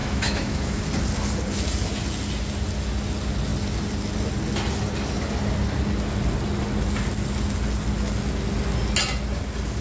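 A whole fish sizzling on a banana leaf on a hot flat griddle, with a few sharp clinks of metal tongs and spatula against the griddle plate. A steady low hum runs underneath.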